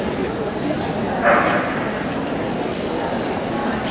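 A dog barks once, loudly and briefly, about one and a half seconds in, over the steady hubbub of voices in a large hall.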